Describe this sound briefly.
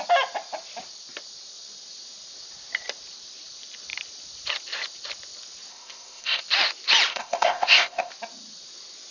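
Chickens clucking in short, scattered calls.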